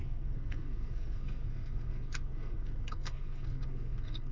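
Steady low hum of a car idling, heard from inside the cabin, with people chewing mouthfuls of soft sugar cookie and small crisp clicks scattered through.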